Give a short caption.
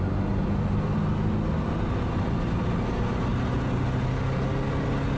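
Turbocharged BMW Z4 engine heard from inside the car under hard acceleration, with road and wind noise.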